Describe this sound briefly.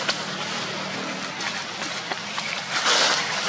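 Dry leaf litter rustling and crunching in uneven bursts as long-tailed macaques scuffle and wrestle on it.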